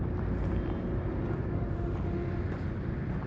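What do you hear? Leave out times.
Steady low outdoor rumble with a faint constant hum, from distant road traffic and wind on the microphone.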